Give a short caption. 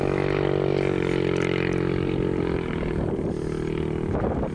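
Off-road side-by-side engine revving up as it pulls away on sand.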